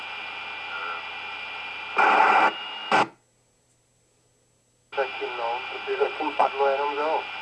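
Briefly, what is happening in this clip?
K-PO DX 5000 CB radio receiving FM transmissions on its speaker: a distant, distorted voice under steady hiss and a fixed whistle.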